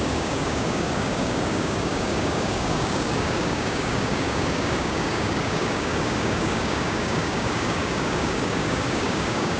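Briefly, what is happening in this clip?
River rushing through whitewater rapids: a steady, unbroken rush of water like white noise, even in level throughout.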